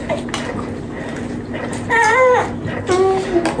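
A baby's short, high-pitched vocal sound about two seconds in, rising then dropping, with a softer little sound about a second later, over quiet room tone.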